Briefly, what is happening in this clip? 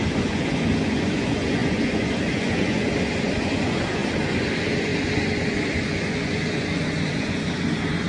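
Articulated dump truck's diesel engine running steadily under load as it drives through shallow river water, with a faint steady whine and the wash of water around the wheels.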